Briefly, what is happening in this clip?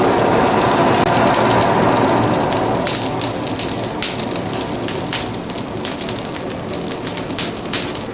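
Coal being shovelled and scraped onto a forge fire.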